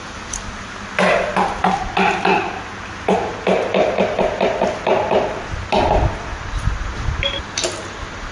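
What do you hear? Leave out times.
A small hammer tapping ceramic tiles to bed them into cement mortar. A few separate knocks and clatters come first.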